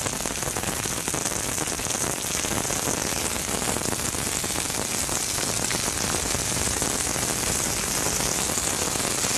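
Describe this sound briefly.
Cooking oil and thin slices of meat sizzling on a hot flat stone.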